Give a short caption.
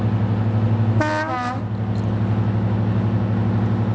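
A Class 55 Deltic diesel locomotive's twin Napier Deltic two-stroke engines work under power as it pulls its train away, a deep, loud, steady engine note.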